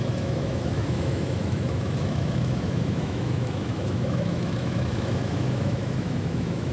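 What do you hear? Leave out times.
Motorcycle and scooter engines running in a slow, jammed traffic queue: a steady low hum.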